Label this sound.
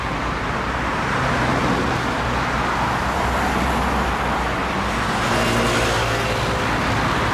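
road traffic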